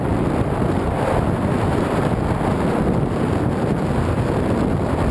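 Steady wind noise buffeting the microphone of a skier moving downhill, mixed with skis sliding over snow.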